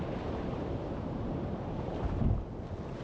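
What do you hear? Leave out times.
Whitewater river rushing and splashing around a kayak, with wind buffeting the helmet camera's microphone.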